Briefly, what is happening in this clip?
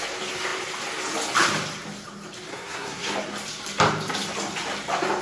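Tap water running and splashing as a plastic basin is rinsed in a stainless steel sink.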